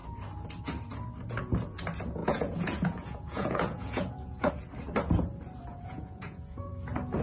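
Plastic ball rattling around the channel of a round plastic cat track toy as a kitten bats and pounces on it: a run of quick knocks and clatters, with one sharp, loud knock a little past five seconds in.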